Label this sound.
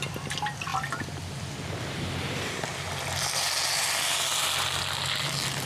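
water pouring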